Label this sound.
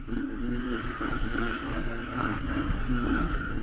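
ATV engine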